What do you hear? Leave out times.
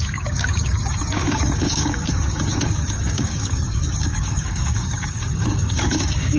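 Water trickling steadily through a shallow channel in a flooded rice field, under a steady high hiss. A few faint knocks and rustles come from a woven cone-shaped fish trap being handled.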